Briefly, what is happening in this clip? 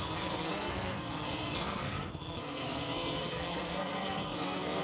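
Quadcopter drone's electric motors and propellers running in flight, heard close up from the drone itself: a steady buzzing whine whose pitch drifts up and down a little as it manoeuvres.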